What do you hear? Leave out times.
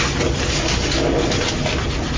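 Burnishing tool handled against a wet leather holster edge while its fit is tried: a run of light clicks and scrapes, with a few faint low hums.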